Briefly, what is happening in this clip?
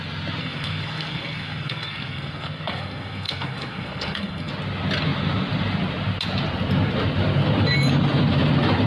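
Nose pliers pressing a small steel lock clip onto the handbrake-lever pin of a brake shoe: a handful of sharp metal ticks and clicks.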